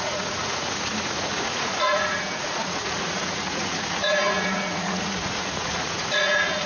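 Steady heavy rain, with a bell struck three times about two seconds apart, each strike ringing briefly over the rain.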